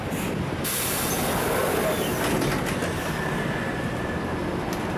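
Ride noise inside a moving Mitsubishi city bus with its windows open: the engine running, the body rattling, and road and wind noise coming in through the open window. The hiss grows louder about half a second in.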